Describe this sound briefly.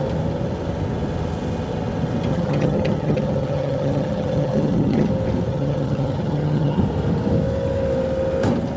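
2006 Bobcat T250 compact track loader working: its diesel engine runs steadily under throttle, with a steady whine whose pitch sags briefly now and then as the machine takes load. A few sharp clanks come early on.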